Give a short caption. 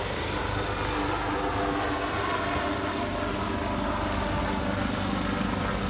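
Twin-turbine AgustaWestland AW139 air ambulance helicopter lifting off and climbing away overhead, a loud steady turbine whine and rotor beat.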